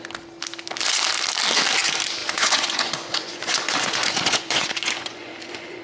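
Foil trading-card pack wrapper being torn open and crinkled by hand: a run of dense crackling that starts about a second in and lasts about four seconds, then dies down.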